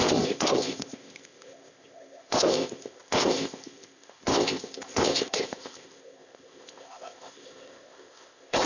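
Kalashnikov-pattern rifles firing single shots, each a sharp crack with a short echo, at uneven spacing. A quick three or four come at the start, about five more are spread over the next few seconds, then a pause of about three seconds before another quick bunch near the end.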